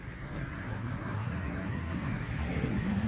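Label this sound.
engine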